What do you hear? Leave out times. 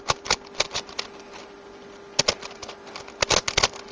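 Plastic puzzle cube being turned quickly by hand: runs of sharp clicking layer turns, broken by short pauses between move sequences.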